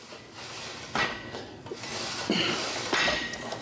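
Plate-loaded low-row pulley on a steel power rack worked through a seated row. The weight carriage, plates and chain give two metallic clanks with a short ring, about a second in and near the end, with a scraping rattle between them.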